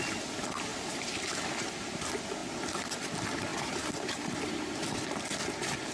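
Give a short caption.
Footsteps crunching through leaf litter and twigs on a bush track: irregular crackles and snaps.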